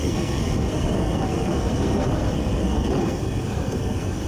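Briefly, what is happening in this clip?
Motorcycle being ridden along a road: a steady rush of engine and road noise.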